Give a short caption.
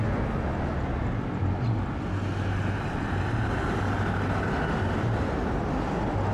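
Jet engines of a Citilink Airbus A320 at takeoff thrust as it rolls down the runway and climbs away.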